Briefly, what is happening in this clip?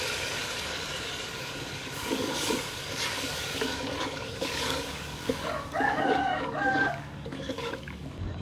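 Coconut milk poured into a hot pot of fried curry paste with carrot and potato sizzles loudly.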